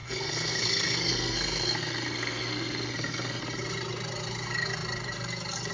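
Recorded elephant sound played by Siri through an iPhone's speaker. It is one steady, noisy call lasting about six seconds and cutting off near the end.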